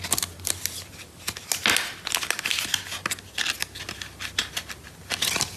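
Clear plastic card sleeve and Ultra Pro holder crinkling and crackling as a trading card is slid into them. The sharpest crackle comes about two seconds in, with lighter rustles scattered before and after.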